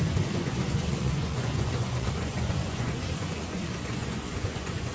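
Steady hiss of falling or splashing water, like rain or an aquarium's water return, with a low hum underneath.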